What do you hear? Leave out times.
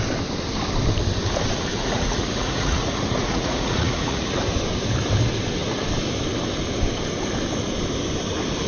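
Steady rushing noise of river water and wind blowing across the microphone.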